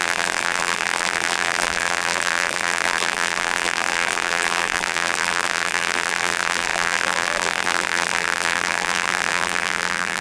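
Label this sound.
audience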